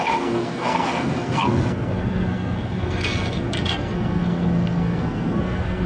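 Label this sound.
metal fittings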